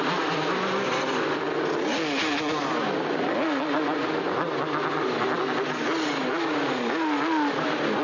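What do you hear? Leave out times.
Many two-stroke motorcycle engines running at once, loud and steady, with riders blipping the throttle.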